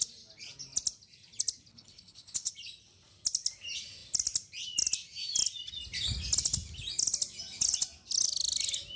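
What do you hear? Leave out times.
Blue nuthatch calling: short, sharp, high chirps in quick runs, repeated over and over.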